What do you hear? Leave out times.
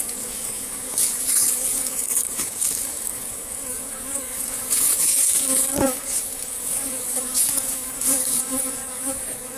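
Honey bees buzzing in a steady swarm hum around an opened log hive as it is closed after honey is taken.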